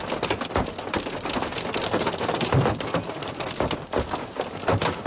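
Hail with heavy rain hitting the car's roof and windshield, heard from inside the cabin: a dense, unbroken clatter of hard knocks over the rush of rain.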